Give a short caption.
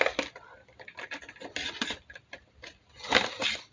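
Scissors snipping and crunching through a toy's plastic blister pack and cardboard backing, with irregular sharp cuts and the crackle of the plastic being handled.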